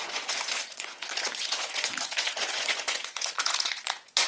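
A chocolate-bar wrapper crinkling and crackling in a fast, continuous run as it is wrestled open by hand, with a brief lull just before the end.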